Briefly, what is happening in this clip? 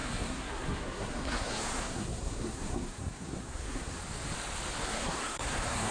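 Surf washing onto a sandy beach.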